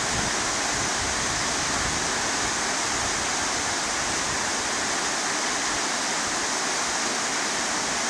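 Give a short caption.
Waterfall: water pouring and cascading over rocky ledges in a steady, unbroken rush.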